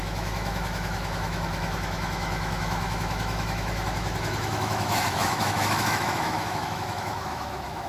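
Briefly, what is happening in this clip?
V8 diesel engine of a UD Nissan truck running as the truck is driven, heard from inside its open cab, its note dipping and rising briefly several times through the drive.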